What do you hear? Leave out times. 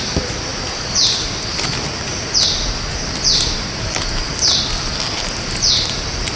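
Forest ambience: a steady high-pitched insect drone.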